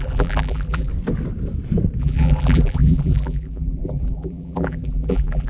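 Wind buffeting the microphone and water sloshing against a plastic sit-on-top fishing kayak, with many irregular light knocks and clicks.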